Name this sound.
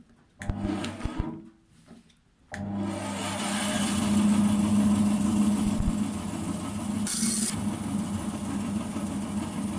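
bandsaw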